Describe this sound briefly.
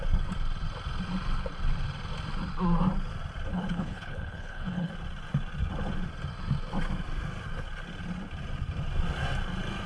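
Bajaj Pulsar NS200's single-cylinder engine running at low speed on a rough dirt track, heard under heavy wind rumble on the rider's microphone.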